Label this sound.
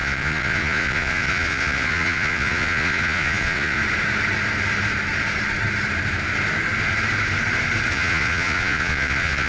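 snowmobile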